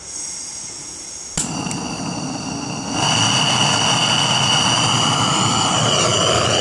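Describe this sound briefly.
Handheld gas torch: a couple of sharp clicks.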